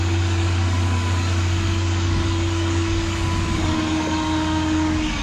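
Truck crane's diesel engine running steadily at raised revs, as for a lift, then slowing and dropping in pitch near the end.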